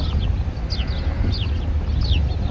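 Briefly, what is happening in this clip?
Wind rumbling on the microphone at a livestock pen.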